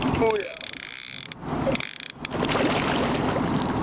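Penn Fathom levelwind baitcasting reel buzzing and ratcheting as a hooked king salmon pulls line against the drag, with a wavering high-pitched buzz for about a second near the start and broken clicking after it.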